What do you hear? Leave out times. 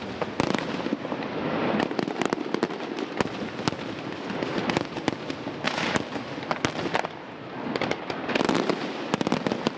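Aerial fireworks display: many sharp shell bursts and bangs in quick, continuous succession over a constant crackling rumble.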